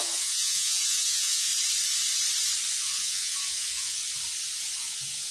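Pressure cooker letting off steam through its weight valve: a loud, steady hiss that starts suddenly and slowly fades, the sign that the meat inside has come up to pressure.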